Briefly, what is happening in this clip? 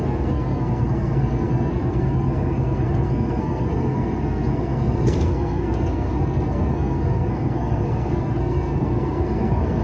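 Steady engine drone and road noise inside a moving truck's cab.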